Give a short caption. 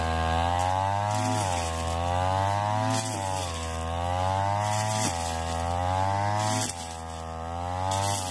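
Ryu backpack brush cutter's small petrol engine running at high revs.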